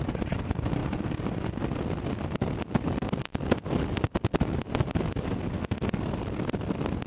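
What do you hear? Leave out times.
Wind rushing over the microphone of a camera on a Chevrolet Corvette C7 Z06 driven at speed, with its supercharged V8 rising and falling underneath.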